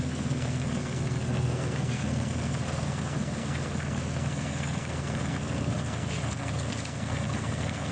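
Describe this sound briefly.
Farmall tractor engine running steadily under load, pulling a grain binder, with the binder's mechanism rattling along over the engine.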